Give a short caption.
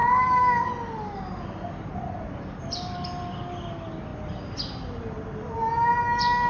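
Cat-fight yowling.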